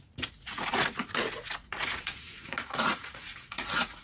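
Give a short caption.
Coffee-dyed paper being torn by hand along a fold, in a run of short, irregular rips.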